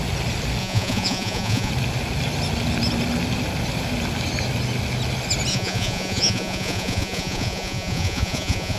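Outdoor ambience: a steady low hum that stops about two-thirds of the way through, with a few faint, short high bird chirps.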